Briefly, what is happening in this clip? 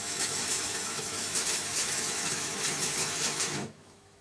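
A low steady hum.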